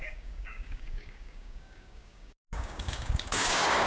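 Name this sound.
shotgun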